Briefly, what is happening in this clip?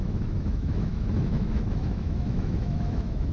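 Loud, steady wind buffeting the microphone, with a deep rumble underneath.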